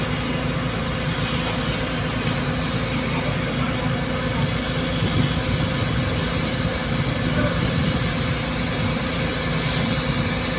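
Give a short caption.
Oxy-fuel gas cutting torch hissing steadily while cutting through a steel checker plate, over a constant low machinery hum.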